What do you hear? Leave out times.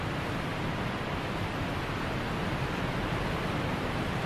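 Steady rushing of running water, a waterfall or mountain stream, growing gradually louder.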